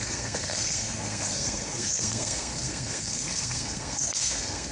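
Forest ambience: short high chirping calls repeat about twice a second, each rising then holding, over a low steady hum. A sharp click stands out about four seconds in.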